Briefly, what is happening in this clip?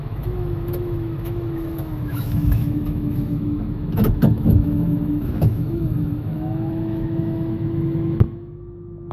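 John Deere 6715 tractor engine running steadily, heard from inside the cab.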